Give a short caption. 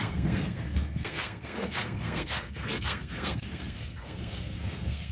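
Hands rubbing poured-in oil into flour in a steel bowl: a continuous scratchy rustle made of many small, irregular scrapes.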